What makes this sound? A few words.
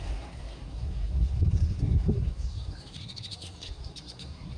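outdoor ambience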